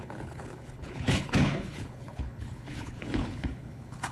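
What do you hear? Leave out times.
Unboxing sounds: a cardboard shoe box handled and opened, with knocks, scrapes and rustling of packaging over a steady low hum.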